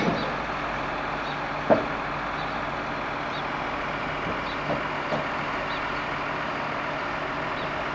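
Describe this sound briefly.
A crane's engine running steadily, with a few knocks.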